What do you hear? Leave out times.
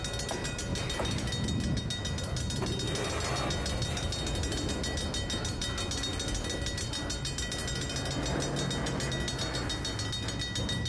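Two RACO mechanical crossing bells ringing steadily with fast, even strokes while the crossing signals are active, over a low rumble that swells and fades as the EMD GP60 diesel locomotive approaches.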